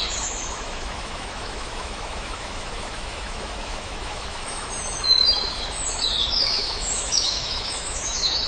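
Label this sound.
bird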